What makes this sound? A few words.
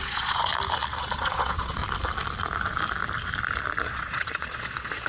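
pouring water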